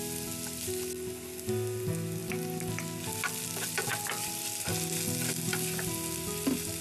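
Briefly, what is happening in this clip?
Julienned carrots sizzling in oil in a nonstick frying pan, stirred with a wooden spatula that scrapes and clicks against the pan.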